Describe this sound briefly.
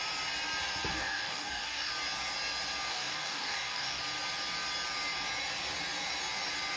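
Stick welding on a steel truck wheel rim: the steady crackling hiss of the electric arc.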